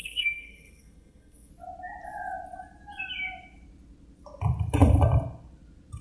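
Birds chirp a few times in the background. About four and a half seconds in, shallots, garlic cloves and red chillies are tipped from a plate into a stone mortar (cobek), landing with a brief clatter of knocks on the stone.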